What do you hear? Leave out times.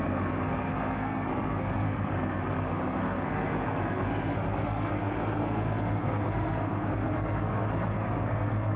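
Wheat thresher running steadily at working speed, driven by shaft from an old Fiat 480 tractor, the tractor engine and the thresher drum making a continuous loud hum as wheat is fed through.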